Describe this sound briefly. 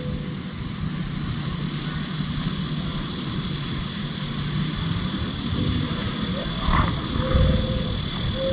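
Steady outdoor insect chorus: a high, finely pulsing trill over a hiss.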